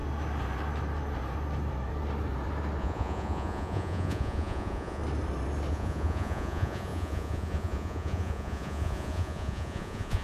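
Aero L-39 Albatros jet in flight: a steady, loud rush of airflow and single-turbofan engine noise over a deep rumble, with a faint high whine that slowly rises and then falls. It is heard from a camera mounted on the outside of the airframe.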